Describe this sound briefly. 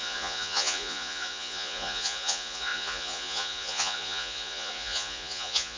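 Freshly roasted coffee beans turned by the stirring arm in the Hottop KN-8828B-2K+ roaster's perforated metal cooling tray: scattered sharp clicks and clinks of beans against the metal over a steady hiss of air drawn through the tray to cool them.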